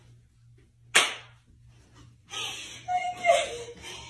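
A single sharp smack about a second in, like a hand slapping the floor or table while the chase goes on. Later, a voice makes wordless vocal sounds that fall in pitch.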